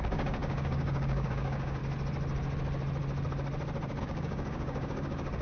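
Light helicopter's engine and rotor running steadily, heard from inside the cabin: a loud, even drone with a strong low hum, easing slightly in level toward the end.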